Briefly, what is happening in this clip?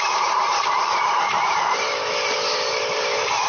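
Radio-controlled dump truck's electric drive motor and gearbox whining as it drives over dirt under a load of soil.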